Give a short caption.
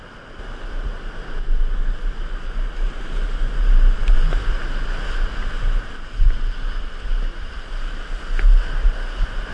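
Whitewater rapid on the Sol Duc River rushing steadily.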